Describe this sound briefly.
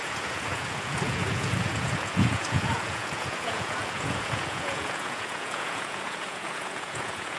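Heavy rain pouring down onto a pond, a dense steady hiss.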